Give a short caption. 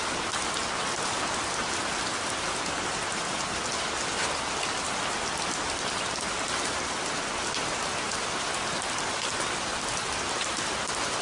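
Steady rain: an even hiss with many scattered drop ticks.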